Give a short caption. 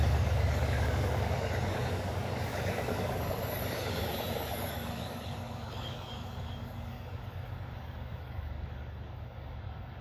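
Amtrak passenger train led by a P32AC-DM locomotive sounding its horn in three separate blasts as it approaches.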